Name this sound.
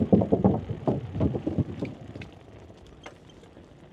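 wind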